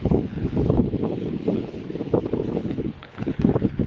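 Wind buffeting the microphone: a loud, gusty low rumble that rises and falls unevenly.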